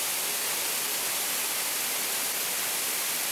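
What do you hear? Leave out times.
Waterfall pouring into a rock pool: a loud, steady rush of falling water.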